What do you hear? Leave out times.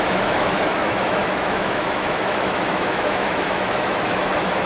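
Heavy rain falling steadily on banana leaves.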